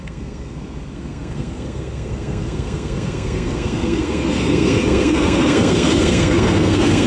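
Lxd2 narrow-gauge diesel locomotive running in with its tourist carriages, engine and wheels on the rails growing steadily louder as it approaches and passes close, loudest as the locomotive goes by about six to seven seconds in.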